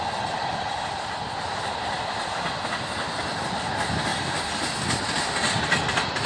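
BNSF freight train of tank cars rolling past with a steady rumble of wheels on rail and repeated clickety-clack as the wheels cross the rail joints. A burst of sharper clanks comes about four and a half to five and a half seconds in.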